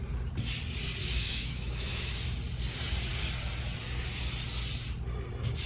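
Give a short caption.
A hand sweeping back and forth over a freshly sanded drywall ceiling patch of joint compound: a dry rubbing hiss in four or five long strokes with short pauses between them, over a low steady hum.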